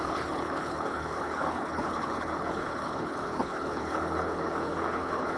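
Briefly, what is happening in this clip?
Daelim Witty 100 scooter's small engine running steadily while being ridden.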